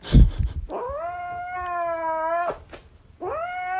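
A grey kitten gives two long, drawn-out yowls at a steady pitch while it clutches a plush toy that a hand reaches for: a possessive, guarding cry. A brief thump comes just before the first yowl.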